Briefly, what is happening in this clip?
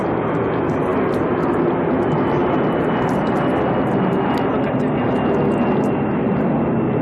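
Wind blowing across a phone's microphone, a loud steady noise that starts and stops suddenly.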